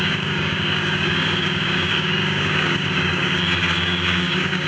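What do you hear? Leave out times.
DJI Phantom quadcopter's motors and propellers buzzing steadily in flight, heard close up from the camera mounted on the drone, with small shifts in pitch as it manoeuvres.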